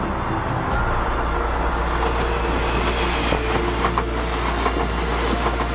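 Electric multiple-unit passenger train passing close by at speed. Its running noise rises about half a second in, with sharp wheel clicks over the rail joints as the cars go by.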